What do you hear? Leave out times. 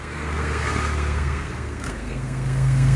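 A motor vehicle's engine running past.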